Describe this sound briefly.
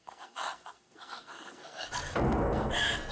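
A woman gasping and panting in short, sharp breaths that build into a run of strained, wavering cries.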